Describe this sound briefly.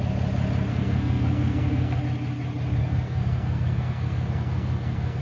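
Cummins 6.7 turbo-diesel idling steadily through a straight 5-inch exhaust with no muffler: a loud, even low rumble.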